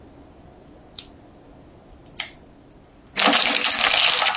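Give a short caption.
Crisp baked banana chips being peeled off parchment baking paper: crackling paper rustles and quick sharp clicks as the dry chips come free and are piled together.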